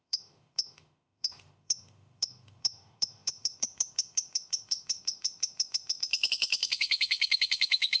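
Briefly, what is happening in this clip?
Lovebird calling: sharp single chirps.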